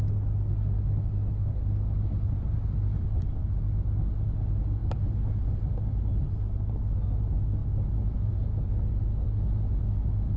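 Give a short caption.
Steady low engine and road rumble of a moving road vehicle.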